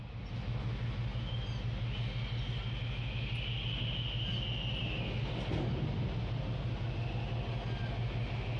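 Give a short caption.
Steady low machinery hum of a container terminal while ship-to-shore cranes work cargo.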